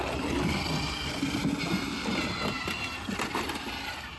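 Remote-control toy bulldozer running, its electric motor and gears whining steadily, with a couple of sharp plastic knocks as it pushes a toy truck along.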